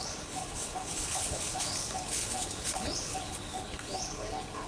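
Forest ambience: a short, high call that rises and then levels off repeats about every second and a half over a soft, even pulsing. There are a few low thumps at the start and two sharp clicks later, one about midway and one near the end.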